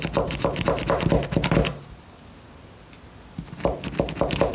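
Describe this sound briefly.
A Posca paint marker being handled and primed.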